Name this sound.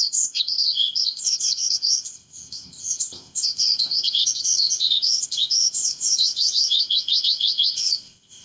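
songbird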